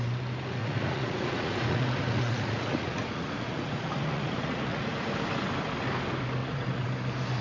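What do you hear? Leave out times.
A motorbike riding in town traffic: its engine runs at a steady low note under wind and road noise.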